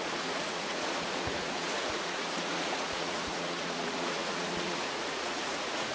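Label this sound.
noise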